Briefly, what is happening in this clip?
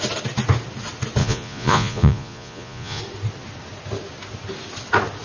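A small bristle brush scrubbing lightly over a desoldered voltage regulator, with a few sharp clicks and taps of metal tweezers and the part on a stone workbench.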